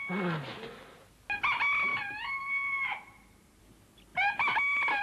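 A rooster crowing three times. Each crow dips in pitch and then levels off into a long steady note. The first crow is already under way at the start, the second comes about a second in, and the third runs on past the end.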